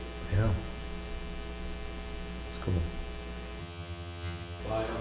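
Steady electrical mains hum on the audio, with a few brief faint voice sounds about half a second in, in the middle and near the end.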